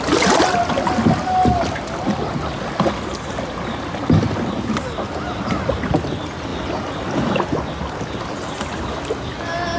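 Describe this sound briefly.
Wooden paddle strokes splashing in floodwater as a long narrow boat is paddled along, with water washing along the hull and a few sharp knocks.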